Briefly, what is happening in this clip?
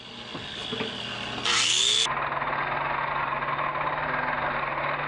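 Hand-held angle grinder with a trimming disc running and grinding horn off a cow's claws: a steady motor whine with a gritty grinding noise, cutting in and changing abruptly at several points.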